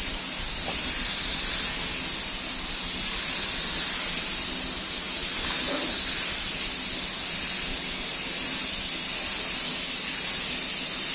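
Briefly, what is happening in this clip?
Gravity-feed automotive spray gun hissing steadily with compressed air as it lays metallic paint onto a car bonnet.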